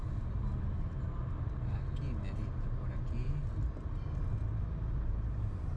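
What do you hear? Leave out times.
Steady low road and engine rumble inside a car driving slowly.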